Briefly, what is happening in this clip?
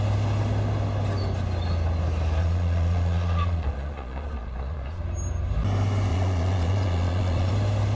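Heavy diesel engine of earthmoving machinery running steadily.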